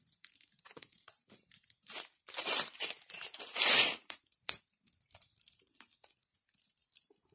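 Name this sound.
dry leaves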